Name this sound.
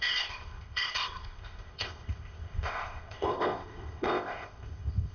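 spoon and pot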